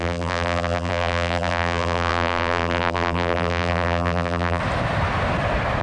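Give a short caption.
Airbus A319's twin IAE V2500 turbofan engines roaring as the airliner rolls out after touchdown.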